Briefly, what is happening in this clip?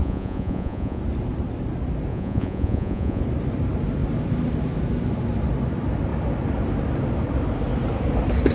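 City street traffic: a steady rumble of cars running past.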